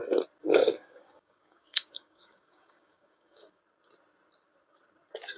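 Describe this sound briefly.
Close-miked eating of steamed momos: soft chewing and small mouth clicks.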